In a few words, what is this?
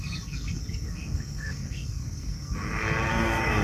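cow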